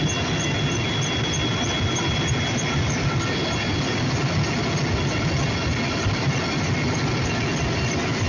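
Helicopter cabin noise in flight: the engines, transmission and rotor run loudly and steadily, with several steady high whining tones over a rushing noise. It is heard from inside the cabin beside an open door.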